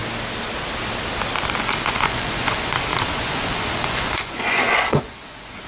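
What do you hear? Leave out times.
Close handling noise from fingers twirling a beaded stick pin and pushing the beads up: scattered light clicks and brief rustles.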